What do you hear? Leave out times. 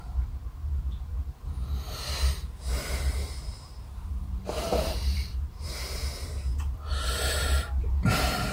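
A person breathing near the microphone.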